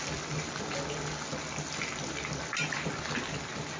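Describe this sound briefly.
Besan-coated aloo bondas deep-frying in hot oil in a kadhai: a steady sizzle with scattered crackles and pops.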